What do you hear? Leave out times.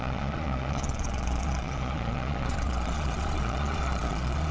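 Massey Ferguson 241 DI tractor's three-cylinder diesel engine running under heavy load as it drags a loaded trailer through deep mud.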